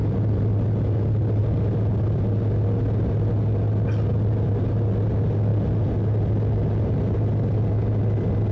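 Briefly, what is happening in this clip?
Cabin noise of an Embraer 170 in the climb after takeoff, heard inside the cabin: a steady drone of its two GE CF34-8E turbofans at climb power with the rush of airflow, and a strong low hum underneath.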